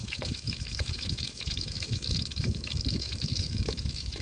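Garlic cloves sizzling in hot oil in a wok: a steady, high hiss of frying with scattered small pops.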